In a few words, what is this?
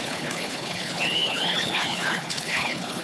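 starting shot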